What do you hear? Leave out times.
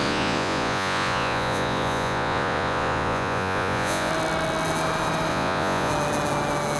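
Electric motor and pusher propeller of a Skywalker 1900 foam RC plane, heard through the onboard camera: a steady whine of several tones.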